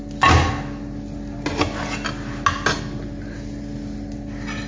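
A moong dal pancake flipped over in a non-stick frying pan, landing with a thump about half a second in, followed by a few light clicks of the spatula against the pan, over a faint low steady hum.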